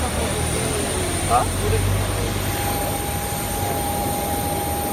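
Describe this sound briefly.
Jet-airliner noise on an airport apron.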